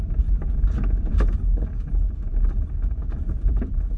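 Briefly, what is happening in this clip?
Off-road 4x4 driving slowly over a rutted dirt trail, heard from inside the cab: a steady low engine and road rumble, with rattles, clinks and knocks as it rocks over the bumps.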